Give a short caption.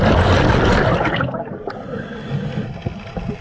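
Scuba regulator exhalation bubbles heard underwater.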